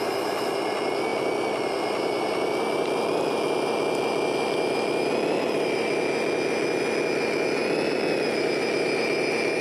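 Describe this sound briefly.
Electric gear motors and 3D-printed tracks of a 1:14 scale RC bulldozer running as it pushes soil with its blade.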